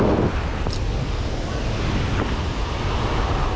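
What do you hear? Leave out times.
Strong wind buffeting the microphone, over the steady rush of rough surf breaking on the beach.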